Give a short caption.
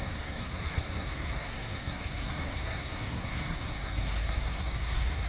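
Park fountain's central jet and ring of arcing jets splashing steadily into its pool, a constant hiss of falling water.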